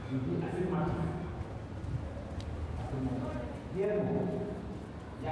Saint Louis, Senegal - Wolof Language Class
Ambient recording of a Wolof language class at Waaw Centre for Art and Design. Recorded on a Zoom H4 recorder.
Rao, Saint-Louis, Senegal, 10 April 2013